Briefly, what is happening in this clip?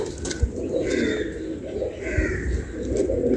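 Domestic pigeons cooing in repeated low, rolling phrases, faint, with a few light clicks late on.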